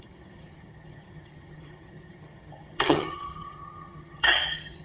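Two sharp metallic clanks of stainless steel cookware being handled, about a second and a half apart; the first leaves a ringing tone for about a second. A faint steady hum lies underneath.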